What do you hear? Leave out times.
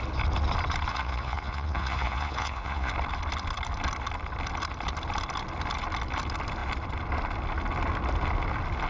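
Steady wind rumble on the action-camera microphone, mixed with the noise of a mountain bike's tyres rolling over a dirt and gravel trail at speed on a descent.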